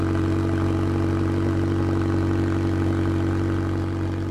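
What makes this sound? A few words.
car engine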